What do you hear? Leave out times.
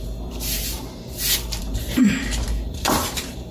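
Chef's knife chopping green onion on a bamboo cutting board.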